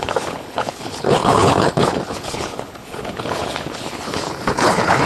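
Heavy-duty zip along the base of an awning tent being drawn closed to join the ground-sheet floor, in several uneven pulls, with the plastic floor sheet rustling as it is tugged along.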